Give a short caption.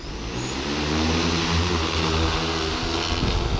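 Agricultural crop-spraying multirotor drone spinning up its propellers.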